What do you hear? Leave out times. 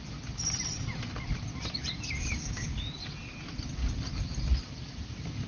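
Birds chirping and calling off and on over a steady low rumble that swells now and then.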